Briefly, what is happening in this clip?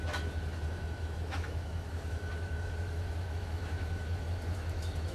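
Freight train rolling through a grade crossing: covered hopper cars clatter past with occasional sharp wheel clicks.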